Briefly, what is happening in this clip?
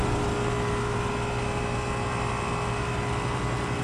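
Carrier Performance Series heat pump outdoor unit running in heating mode: a steady hum of compressor and condenser fan, with a low drone and a few steady tones.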